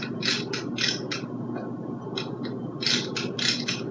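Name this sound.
scraping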